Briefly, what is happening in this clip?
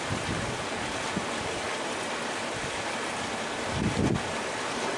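Steady hiss of water.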